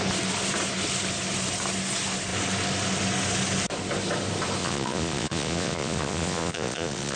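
Mutton korma sizzling in a steel frying pan over a gas flame as it is reheated to order, stirred with a metal ladle that gives a few sharp clinks against the pan. A steady low hum runs underneath.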